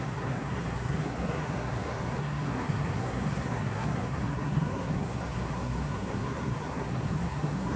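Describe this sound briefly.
Engine of road-paving machinery running steadily at a constant speed, an even low hum with no change in pitch.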